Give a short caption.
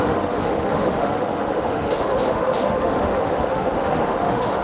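LDH1250 diesel-hydraulic shunting locomotive running as it creeps up to coaches for coupling, with a steady whine over the engine noise.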